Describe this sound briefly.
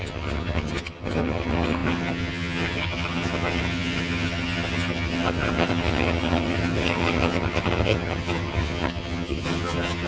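Mountain bike rolling along a narrow dirt and stone singletrack: wind buffeting the microphone, tyres rolling over gravel and rocks, and the bike rattling over bumps.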